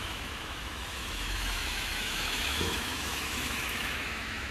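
Heavy rain and water running on a flooded street: a steady hiss with a low rumble underneath.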